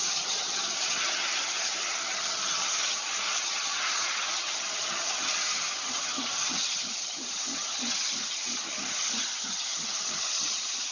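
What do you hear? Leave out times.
Steam locomotive 53808, a Somerset & Dorset 7F 2-8-0, running in along the platform with a steady hiss of steam.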